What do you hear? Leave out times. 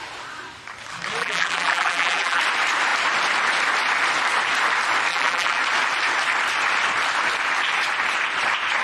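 Congregation applauding a baptism by immersion.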